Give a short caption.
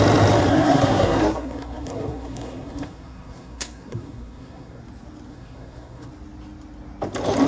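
Bernina B 770 Quilter's Edition Plus sewing machine stitching a seam in three runs.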